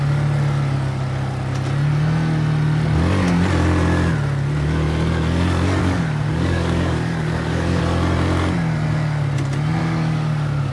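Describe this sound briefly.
Kawasaki ATV engine running while riding.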